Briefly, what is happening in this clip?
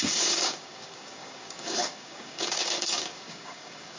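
A deck of playing cards shuffled by hand in four short bursts.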